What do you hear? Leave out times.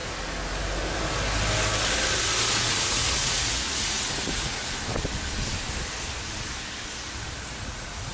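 A car driving past on the street.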